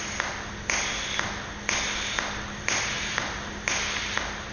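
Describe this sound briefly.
Pulsed TIG welding arc from an EWM Picotig welder.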